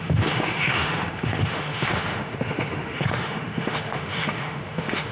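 Footsteps of a person walking on an asphalt path, about one and a half steps a second, growing fainter in the second half.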